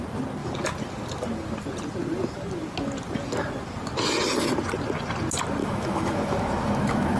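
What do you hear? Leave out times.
Eating noodle soup.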